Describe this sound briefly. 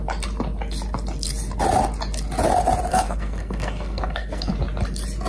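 A Doberman licking and chewing at a frozen strawberry ice pop.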